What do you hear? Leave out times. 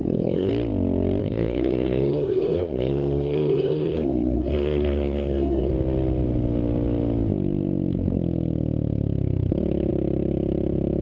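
Off-road vehicle engine under way.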